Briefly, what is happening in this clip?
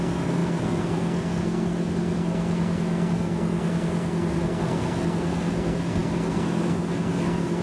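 Ski boat engine running steadily at towing speed over wind and wake noise.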